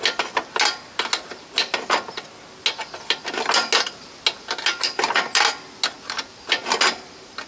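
Ratchet wrench clicking in short irregular runs with brief pauses while tightening a nut on a riding mower's pedal and steering linkage.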